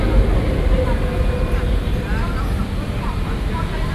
Sec., Donghua St., 北投區, Taipei City - Rest
3 November, ~10:00